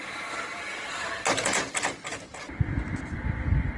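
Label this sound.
crossing barrier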